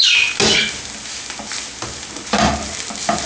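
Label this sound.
spatula stirring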